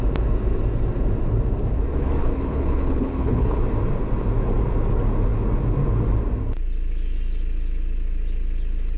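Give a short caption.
Car road noise heard inside a moving car's cabin: a steady low rumble of engine and tyres.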